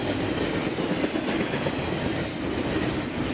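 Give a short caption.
Double-stack container cars of a freight train rolling past at close range: a loud, steady rumble and clatter of steel wheels on the rails.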